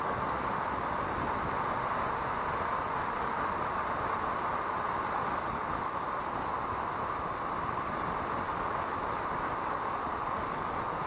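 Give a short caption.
Steady rush of wind and road noise from a motorcycle cruising at highway speed of about 100 km/h, picked up by an action camera mounted on the bike. No separate engine note stands out.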